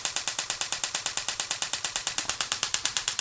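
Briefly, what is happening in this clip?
High-voltage spark from an ignition coil, pulsed through a relay, arcing across a water-sprayed wire gap as a bright plasma: a fast, even rattle of snapping discharges that never stops.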